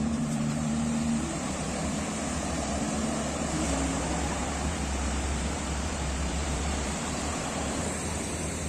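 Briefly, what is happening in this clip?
A boat engine running steadily at a distance.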